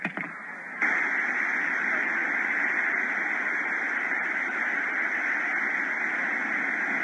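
Steady rushing noise of sea surf and wind at a rocky shore, starting suddenly about half a second in after a few short clicks.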